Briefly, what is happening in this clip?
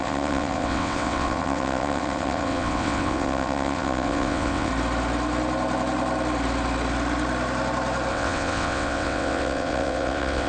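Porsche 993 Carrera S's air-cooled flat-six engine running steadily at idle, heard at the exhaust.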